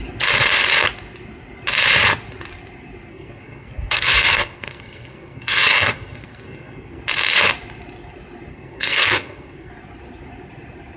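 Stick arc welding with a small portable inverter welder: six short bursts of arc crackle, each about half a second long, a second or two apart, as the electrode is struck on the metal again and again.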